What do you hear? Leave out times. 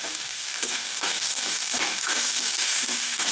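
Chopped onions sizzling in hot oil in a metal kadai.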